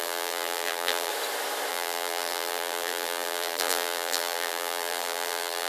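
Steady machine hum, with a few light metallic clicks as the tool grinder's wheel-and-motor head is swivelled by hand to set the wheel angle.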